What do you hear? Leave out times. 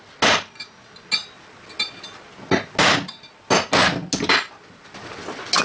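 Handheld rotary tool running in bursts against the steel tang of an old knife.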